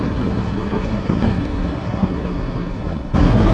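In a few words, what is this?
wind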